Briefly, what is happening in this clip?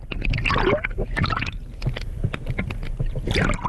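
Water splashing and gurgling around a camera dipped at and just below the sea surface, an irregular, continuous churn of small splashes.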